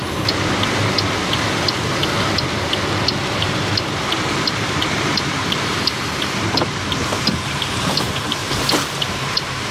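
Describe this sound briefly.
Car cabin noise while driving on a wet road in the rain: a steady rumble of engine and tyres with hiss from the wet tarmac.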